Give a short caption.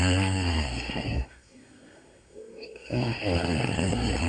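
Woman snoring in her sleep.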